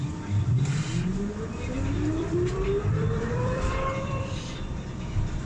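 Irisbus Cristalis ETB 18 trolleybus's electric traction drive whining as the bus accelerates, the whine rising steadily in pitch and levelling off about four seconds in.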